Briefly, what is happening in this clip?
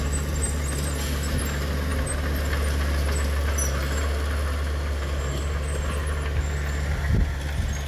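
Heavy diesel engines of road-building machinery, a crawler bulldozer and a truck, running with a steady low hum.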